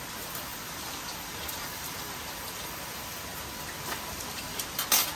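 Split lobster sizzling on a hot grill grate: a steady crackling hiss, with one sharp click about four and a half seconds in.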